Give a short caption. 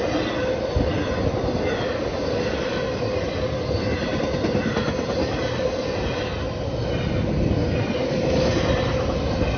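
Norfolk Southern intermodal freight train of container and trailer well cars passing at speed over a grade crossing: a loud, steady rumble with a rhythmic clatter of wheels on the rails.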